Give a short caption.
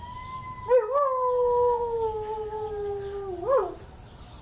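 Carolina dog howling along to fire-truck sirens. A faint siren winds up.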